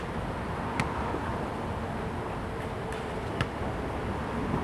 Small basketball court, Traffic Sound
Sony Hi-MD MZ-RH1 +Sony ECM-MS907
New Taipei City, Taiwan